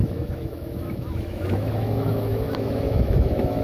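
A 582-cubic-inch, roughly 1000 hp jet boat engine running at speed, heard at a distance as a steady low drone.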